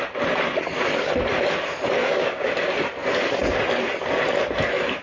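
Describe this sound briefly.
Water swishing and churning in a small homemade washing container as it is agitated to wash the load.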